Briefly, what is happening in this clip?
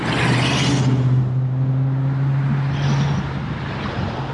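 Road traffic heard from a moving bicycle, with a steady rushing road noise throughout.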